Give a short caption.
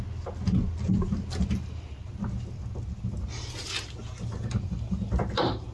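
Scattered light metal knocks and a sharp click as a steel lower steering shaft is handled and set down onto the steering gearbox's splined input shaft, over a low steady hum.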